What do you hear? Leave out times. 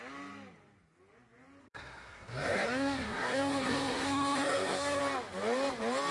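Snowmobile engine revved in quick, repeated throttle blips while the track churns in deep powder.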